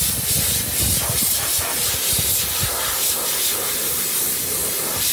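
Compressed-air blow gun on a hose hissing as it blows rust dust off a wire-wheeled steel grill top; the air cuts off suddenly near the end.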